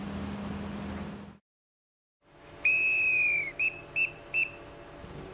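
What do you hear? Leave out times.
Mobile crane engine running.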